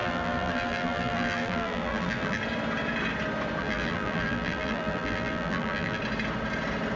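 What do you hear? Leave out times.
John Deere compact tractor's diesel engine running steadily under way.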